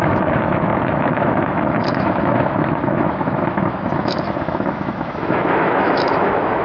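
Aerial fireworks crackling: a dense, continuous patter of many small crackling stars bursting, slowly fading toward the end.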